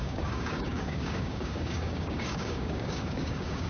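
Boxcars of a freight train rolling past close by: a steady rumble of steel wheels on the rails, with irregular clacks as the wheels cross rail joints.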